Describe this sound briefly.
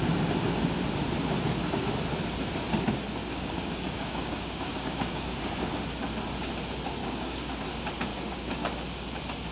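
500 series Shinkansen (Hello Kitty car livery) departing and pulling away: a steady rushing rumble of the running train that fades gradually as it recedes, with a few faint clicks along the way.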